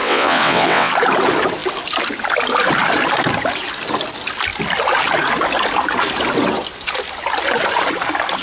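Water splashing and sloshing, with irregular splashes rising and falling in strength.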